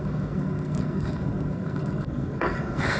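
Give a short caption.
A spoon stirring sago pearls in a stainless steel pot of boiling water: three sharp clinks of the spoon against the pot and short scraping strokes along it, over a steady low background noise.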